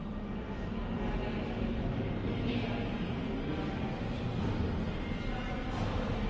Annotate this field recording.
Recorded with a pair of DPA 4060s and a Marantz PMD661